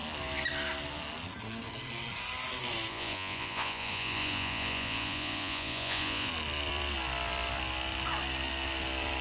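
Cordless oscillating multi-tool running as its blade cuts into the hard husk of a Monthong durian. The motor's buzz sags in pitch about halfway through as the blade loads up in the rind, then recovers.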